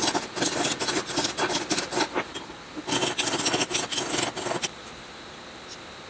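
Claw hammer tapping rapidly on a metal sleeve over an electric motor's rotor shaft, driving a new bearing onto the shaft. The taps come in two quick runs, the second starting about three seconds in, and stop about five seconds in.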